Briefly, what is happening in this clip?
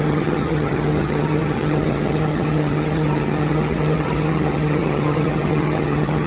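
Tracked rice combine harvester running steadily as it crawls through the paddy, its engine a constant even drone.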